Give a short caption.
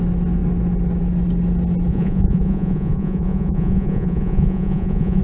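Boeing 717's rear-mounted Rolls-Royce BR715 turbofan engines running at taxi power, heard inside the cabin.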